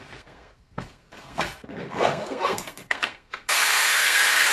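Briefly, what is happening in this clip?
Clothes rustling and shuffling as they are pressed and folded into an open suitcase, in short irregular strokes.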